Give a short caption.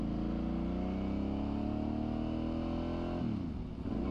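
2007 Suzuki V-Strom 650's V-twin engine, breathing through an aftermarket KTM exhaust, pulling up steadily in revs under acceleration while riding.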